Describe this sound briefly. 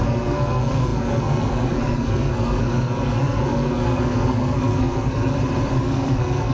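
Steady rush of airflow in a glider cockpit, with a variometer's low continuous tone.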